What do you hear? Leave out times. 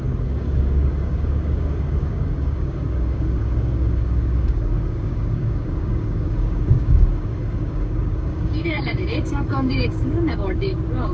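Steady low rumble of road and engine noise inside a moving car.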